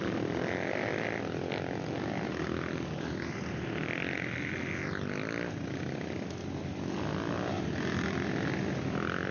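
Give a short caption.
A string of dirt bikes riding past one after another, their engines running loudly and continuously, rising and falling in pitch as each bike goes by.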